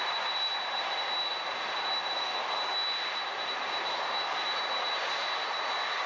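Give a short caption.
Jet airliner engines running steadily: a constant loud rush with a steady high whine on top, neither rising nor fading.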